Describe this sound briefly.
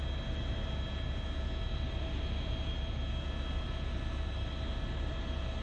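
Helicopter cabin noise in steady flight: a heavy, even low rumble from the rotor and engine, with several steady whining tones on top.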